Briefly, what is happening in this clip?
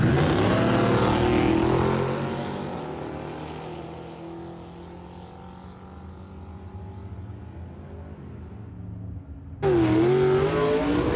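Drag cars running down a drag strip, heard in three runs in turn. Each time a loud engine comes in suddenly at hard throttle, its pitch climbing and dropping as it pulls away and fades.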